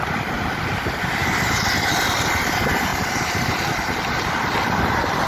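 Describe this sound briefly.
Wind buffeting the microphone over steady road and traffic noise from a vehicle moving along a city road.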